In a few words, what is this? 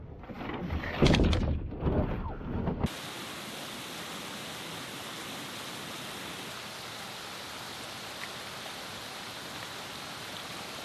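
waterfall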